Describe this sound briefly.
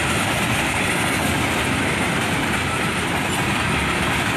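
Freight train of open-top gondola cars rolling past close by, steel wheels running on the rails with a steady, loud noise.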